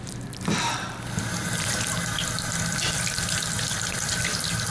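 Bathroom sink faucet running, with hands being washed under the stream and small splashes in the basin. A short click comes about half a second in, before the water sound settles in.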